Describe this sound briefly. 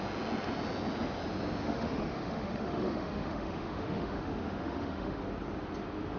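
Class 90 electric locomotive 90008 and its coaches departing, a loud steady rush and rumble of the locomotive's motors and blowers and the wheels on the track. The sound cuts in abruptly a moment in.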